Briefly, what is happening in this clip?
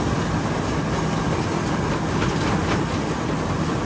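Tracked rice combine harvester, a Somboon Pattana machine on a 12HL track undercarriage, running steadily: a constant engine-and-machinery drone with a steady low hum throughout.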